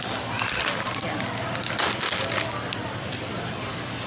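Plastic snack packets crinkling and rustling as they are handled and put into a shopping cart, in a few short bursts, the loudest about two seconds in, over a steady low hum.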